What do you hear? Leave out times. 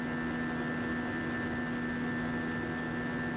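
Steady cabin noise of an Airbus A320 in flight, heard from a window seat over the wing: the jet engines and rushing air make an unchanging drone with a few held humming tones.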